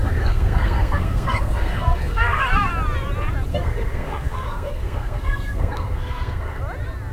Düsseldorf, am Schürberg, Schlittenbahn - düsseldorf, am schürberg, schlittenbahn
Auf der schlittenbahn, vorbeifahrende Rodler und den Hang wieder hinauf ziehende Kinder und Erwachsene
soundmap nrw - topographic field recordings, listen to the people
12 January 2009, 16:35